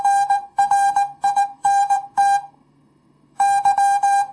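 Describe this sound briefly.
Morse code sidetone beeping from the small speaker of an HRS CW Hotline as a K6ARK 3D-printed paddle keys it: one steady pitch of about 800 Hz sent as dots and dashes, in about seven runs with short pauses between.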